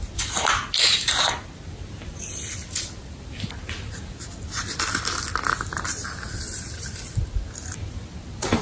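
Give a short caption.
Hands handling small plastic cups and containers: irregular short rustles, scrapes and clicks as they are picked up, turned and set down.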